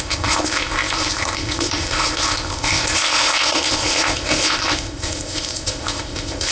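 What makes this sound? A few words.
packaging wrap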